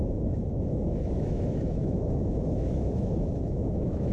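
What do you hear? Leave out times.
Wind buffeting a GoPro Hero5 Black's microphone as a skier runs downhill.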